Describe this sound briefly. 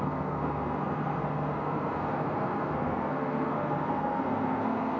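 Passenger ferry's engine running steadily under way, a constant hum with several steady tones over the rush of water and air.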